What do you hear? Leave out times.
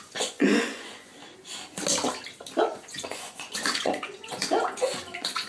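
Bath water splashing in short, irregular bursts as a baby kicks and slaps in a bath seat.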